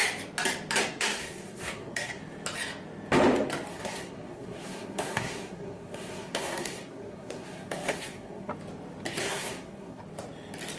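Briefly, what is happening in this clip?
A kitchen utensil knocking and scraping against a mixing bowl while beaten egg whites are folded into a yolk and sugar mixture.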